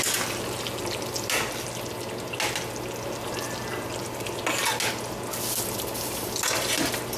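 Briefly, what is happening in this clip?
Metal tongs clinking against a square metal pan as oxtails in gravy are turned.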